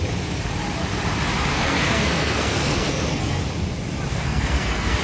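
Small waves breaking and washing up the shore in a steady surging hiss, with wind buffeting the microphone in a low rumble.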